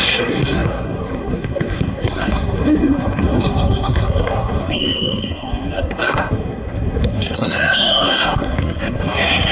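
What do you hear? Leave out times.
Players shouting short calls and encouragement back and forth during a jokgu rally, with scattered thuds of the ball being kicked and bouncing.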